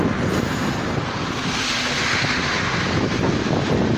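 Wind buffeting a phone's microphone over city street traffic noise, with a rush of noise swelling about halfway through.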